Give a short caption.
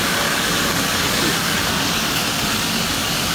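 Electric furnace blower running steadily, a constant rush of fan and moving air, with the unit on its high-heat stage.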